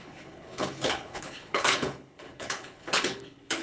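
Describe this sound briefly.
Metal clatter and knocks as an ATX power supply unit is worked loose and lifted out of a steel PC case, its casing and cables bumping against the chassis: about eight short knocks.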